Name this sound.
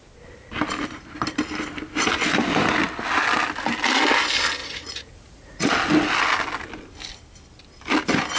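bird seed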